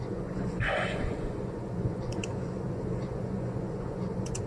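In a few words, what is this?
mouse click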